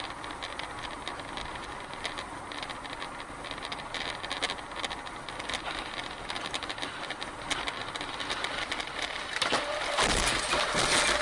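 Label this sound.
plane crash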